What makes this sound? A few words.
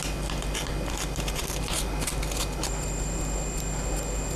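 scissors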